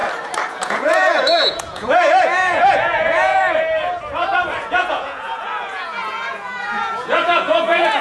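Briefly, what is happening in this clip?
Several men's voices shouting and talking over one another: spectators and players calling out at a football match.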